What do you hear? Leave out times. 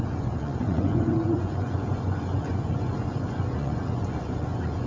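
Car engine idling, heard from inside the cabin as a steady low hum.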